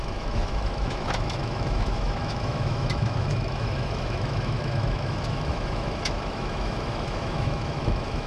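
Steady flight-deck noise of a Boeing 737-400 taxiing with its CFM56-3 engines at idle, broken by a few sharp clicks and knocks at irregular moments.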